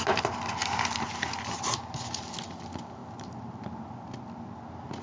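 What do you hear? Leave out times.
Hands handling a cardboard shipping box and the plastic blister-packed diecast cars inside it.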